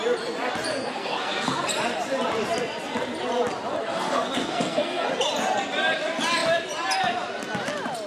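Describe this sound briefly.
A basketball bouncing repeatedly on a hardwood gym floor during play, with people's voices echoing in the hall.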